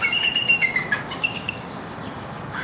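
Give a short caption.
Bald eagle calling: high, thin, piping chirps and squeals, in short bouts of a few quick notes repeated over most of the stretch.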